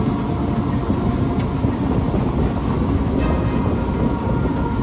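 Steady, loud low rumble, with faint steady tones above it.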